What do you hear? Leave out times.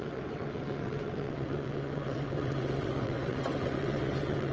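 A steady low mechanical hum, like a motor running.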